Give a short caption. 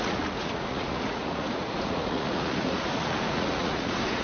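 Class IV whitewater rapids rushing and splashing loudly around a whitewater kayak being paddled through waves, with water splashing over the boater's camera.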